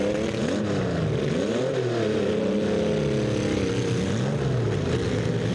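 Demolition derby car's engine revving up and down again and again as the car pushes and backs around the arena, heard loud and close from on board.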